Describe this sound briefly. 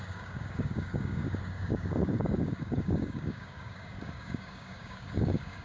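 Kubota DC-70 combine harvester's diesel engine running steadily as it harvests rice, a low even hum.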